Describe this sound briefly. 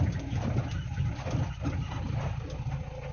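Mahindra Major jeep's four-cylinder diesel engine running steadily under way, with road and wind noise heard from inside the cabin.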